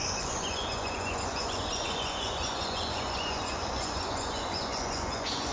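Woodland birdsong: many short, high chirps and twitters from small birds over a steady hiss.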